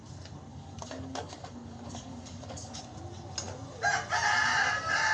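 A rooster crows once, loud and drawn out for about a second and a half, starting about three and a half seconds in and falling in pitch at the end. Before it come scattered light clicks and taps of small metal parts being handled on a children's bike.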